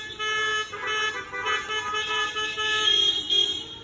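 Several car horns honking at once at different pitches, in short repeated toots, as applause from a parked audience.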